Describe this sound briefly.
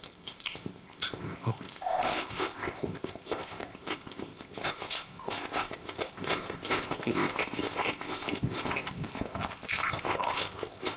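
Close-miked chewing and biting of a burger, with wet mouth clicks and soft crunches coming irregularly.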